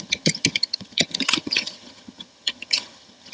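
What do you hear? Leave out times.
Typing on a computer keyboard: soft key clicks in quick, irregular runs.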